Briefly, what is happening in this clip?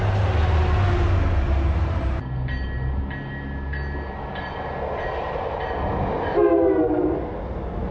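MBTA commuter rail trains passing at speed: the steady low drone of a diesel locomotive and the rush of bilevel coaches over the rails.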